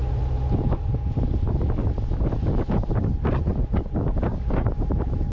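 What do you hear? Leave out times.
Wind buffeting the microphone in gusts on a sailboat under engine power, over a low engine drone and a thin, steady high whine.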